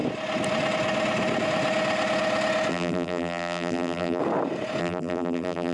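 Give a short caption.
DAF LF55 truck's diesel engine idling steadily.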